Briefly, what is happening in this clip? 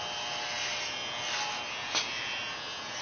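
Electric hair clippers running steadily and fairly faintly while shaving a head.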